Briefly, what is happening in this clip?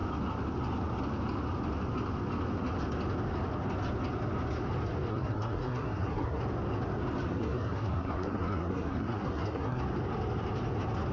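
Bizon Z056 combine harvester running while cutting triticale: engine and threshing machinery making a loud, continuous mechanical noise that holds steady throughout.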